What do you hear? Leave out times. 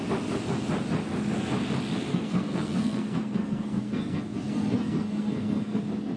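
Small industrial steam tank locomotive working a train of wagons, with steady exhaust beats and a hiss of steam over a continuous low drone.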